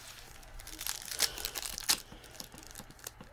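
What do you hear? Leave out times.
Foil trading-card pack being handled and torn open, the wrapper crinkling with a run of sharp crackles and rips.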